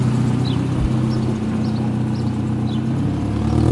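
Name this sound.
engine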